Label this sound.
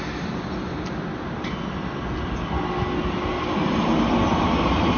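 electric train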